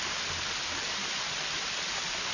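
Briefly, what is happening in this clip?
Bayad Waterfall, a little waterfall falling down a rock face into a shallow pool: a steady, even rush of falling water.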